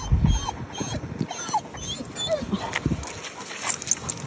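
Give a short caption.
Basset hound whimpering.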